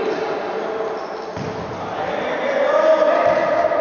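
A futsal ball being kicked and bouncing on a hard indoor court, the knocks echoing around the sports hall over players' shouts. The voices grow louder about three seconds in.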